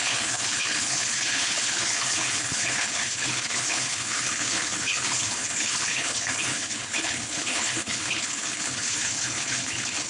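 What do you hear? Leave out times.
Napa cabbage and carrot slices sizzling in hot oil in a wok, with a metal spatula scraping and clicking against the pan now and then as they are stirred.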